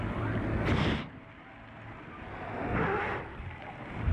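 Pool water sloshing and splashing right at a camera held at the water's surface, with two louder splashes, about a second in and about three seconds in. Between them the sound drops to a quieter, muffled wash.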